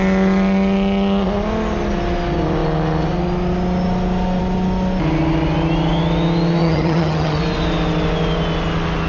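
Infiniti G37 coupe's single-turbo VQ37HR V6 on full-throttle pulls. A turbo whine climbs to a high whistle and drops away twice, at each shift, over a steady engine drone through the Tomei exhaust.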